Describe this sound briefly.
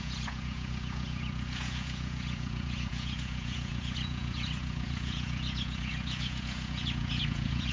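Small farm tractor engine running as the tractor drives closer, growing steadily louder.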